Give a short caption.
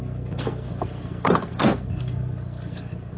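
Vehicle engines idling steadily with a few sharp knocks of recovery gear being handled.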